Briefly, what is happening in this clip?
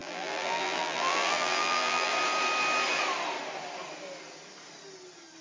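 Electric blower motor, like a hair dryer or vacuum, switched on.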